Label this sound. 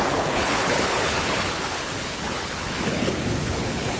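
ocean waves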